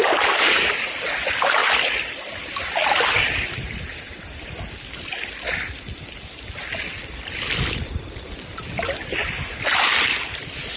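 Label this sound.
water lapping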